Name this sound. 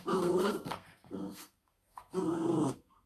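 dog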